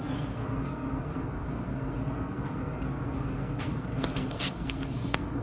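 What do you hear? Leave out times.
Steady low mechanical hum of a room's fan or air conditioning.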